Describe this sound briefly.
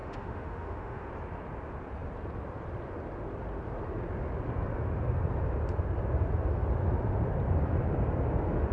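Boeing 777 airliner's jet engines at climb thrust just after takeoff.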